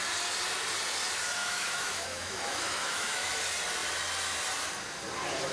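Husqvarna electric chainsaw cutting into block ice, running loud and steady, with two brief dips in level about two and five seconds in.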